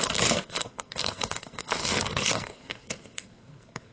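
Plastic wrapper of a Panini Prizm basketball card pack crinkling as it is torn open, busy and crackly for about two and a half seconds. After that only a few faint clicks as the cards are handled.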